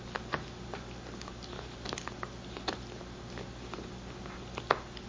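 Pembroke Welsh Corgi gnawing a deer antler base: irregular sharp clicks of teeth on hard antler, the loudest near the end.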